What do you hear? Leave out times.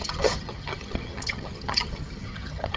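Biting into and chewing a large pan-fried chive pancake close to the microphone: a run of short mouth clicks.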